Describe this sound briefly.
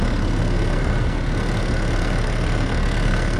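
Class 33 diesel locomotive's Sulzer eight-cylinder engine running steadily, heard from inside the cab, with no change in pitch or load.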